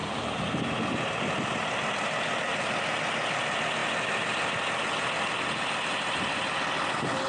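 Blue Bird bus engine idling steadily, with a few low thumps about a second in.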